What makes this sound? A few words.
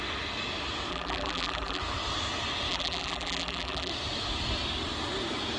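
jet airliner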